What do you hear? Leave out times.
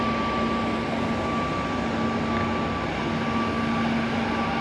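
Nilfisk combination scrubber-dryer's motors running: a steady drone with a low hum and a higher steady whine over it.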